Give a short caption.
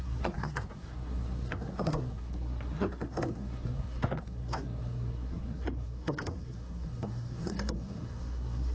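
A small open boat's motor running steadily underway in choppy sea, with many short sharp knocks and slaps as a gill net is paid out over the gunwale.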